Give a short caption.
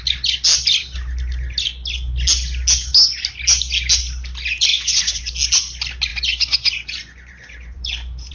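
A group of pet budgerigars chirping and singing in a dense, continuous chatter of many overlapping short calls.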